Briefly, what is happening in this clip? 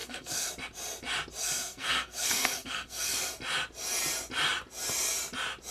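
Manual air pump inflating a vinyl swim ring through a hose.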